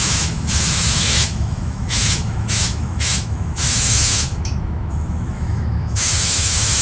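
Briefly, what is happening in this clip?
Compressed-air gravity-feed paint spray gun hissing in bursts as the trigger is pulled and released.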